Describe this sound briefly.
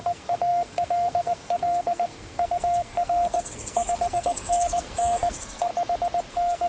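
Morse code (CW) from a Yaesu FT-817 transceiver.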